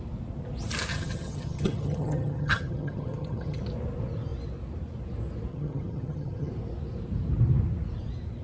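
Outdoor rumble of wind buffeting the microphone, steady throughout and swelling briefly near the end. A short hiss comes about half a second in, followed by a couple of sharp clicks.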